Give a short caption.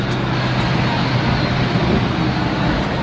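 A car's engine running with a steady low hum as the car rolls slowly past, over the constant rumble of other idling cars.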